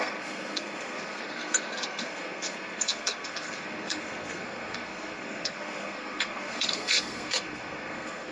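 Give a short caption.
Light clicks and taps of hard plastic and metal parts being handled and fitted together: the white plastic ground stakes and metal tube legs of a small wind turbine's stand.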